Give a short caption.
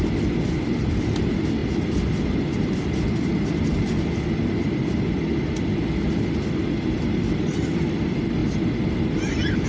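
Cabin sound of a Boeing 737-800 taxiing: jet engines running at low, steady taxi power with a low rumble and a faint steady whine.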